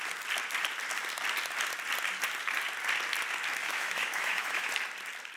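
Audience applauding, a steady round of hand claps that cuts off suddenly near the end.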